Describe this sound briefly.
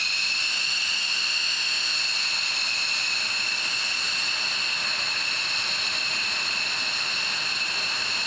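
F-16 fighter jet engines running at low, ground-level power: a high, steady whine over a rushing jet noise.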